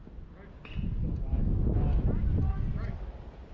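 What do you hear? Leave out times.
Indistinct voices with wind rumbling on the microphone in gusts, and two short sharp clicks late on.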